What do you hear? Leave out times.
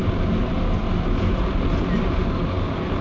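Urban street ambience.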